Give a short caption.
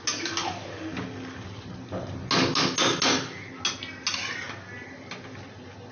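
A metal spatula scraping and clanking against a metal kadai as chicken and sliced onions are stirred. The strokes are irregular.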